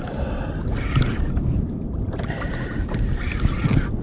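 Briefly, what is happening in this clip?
Wind rumbling on the microphone and water sloshing against a kayak's hull.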